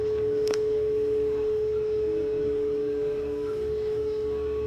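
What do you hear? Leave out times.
Delta Breeze bathroom exhaust fan running with a steady single-pitched hum over a low airflow rumble.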